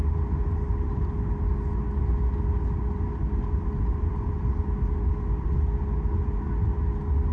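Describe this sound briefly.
Cabin noise of a Boeing 737 MAX 8 taxiing: the steady hum of its CFM LEAP-1B engines at low thrust, with two held tones over a low rumble.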